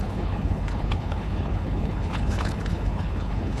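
Steady low drone of an idling vehicle engine, with a few light clicks and taps from hands working at the fan belts and tensioner.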